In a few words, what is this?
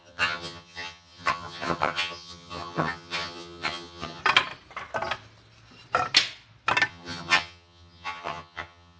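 firewood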